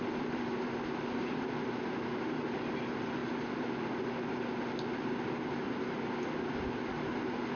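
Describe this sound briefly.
Steady low background hum of room noise, unchanging throughout, with no clear event standing out.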